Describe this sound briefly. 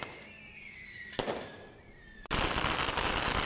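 Firecrackers popping irregularly.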